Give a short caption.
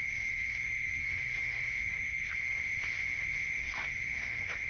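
Steady, high-pitched night chorus of calling animals from a flooded rice field.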